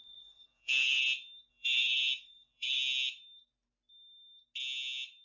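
Fire alarm horns sounding the temporal-three evacuation code: three short, harsh blasts about a second apart, a pause, then the next round starting. A fainter high steady tone sounds in the gaps. The horns are answering a pull station put into alarm on a Simplex 4010 fire alarm panel.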